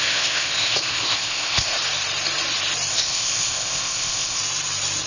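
Grated tomato and browned onions sizzling in hot oil in a steel kadhai while being stirred with a steel spoon, with a single sharp click about one and a half seconds in.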